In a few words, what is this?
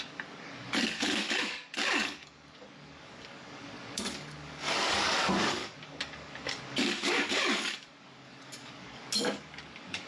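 air wrench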